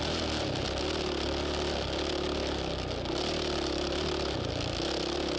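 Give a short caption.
Honda CRF450X dirt bike's single-cylinder four-stroke engine, loud and close, revving up and down over and over as the throttle is opened and closed while riding.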